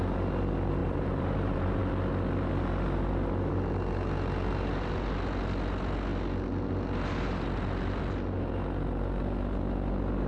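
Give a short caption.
Parajet Maverick paramotor's Vittorazi Atom 80 single-cylinder two-stroke engine driving its propeller in flight, running steadily.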